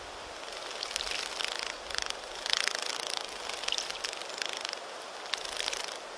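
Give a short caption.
Red-browed finches bathing in a shallow water saucer: repeated bursts of light, crackly splashing as they dip and flutter their wings, with a few thin high chirps.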